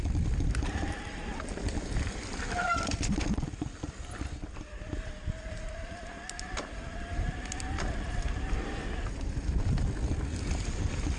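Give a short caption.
Mountain bike riding fast down a dirt trail, heard from a camera on the rider's chest: a low rumble of wind on the microphone and tyres on dirt, with frequent knocks and rattles of the bike over bumps.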